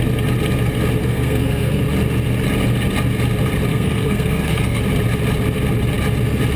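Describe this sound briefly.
Bomber-class dirt track race car's engine running steadily, heard from inside the cockpit.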